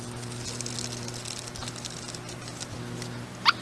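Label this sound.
plastic spoon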